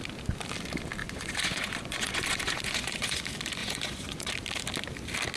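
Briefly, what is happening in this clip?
Plastic packet crinkling and rustling as it is handled and opened, in an irregular run of short crackles.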